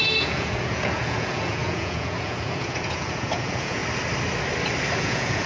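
Steady street traffic noise from passing motorbikes, with a short horn toot right at the start and a light click about a second in.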